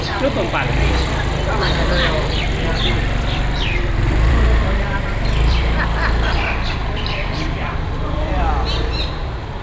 北埔公有零售市場, Beipu Township - Traditional market
Traditional market, Traffic sound, Morning in the area of the market, bird sound, Binaural recordings, Sony PCM D100+ Soundman OKM II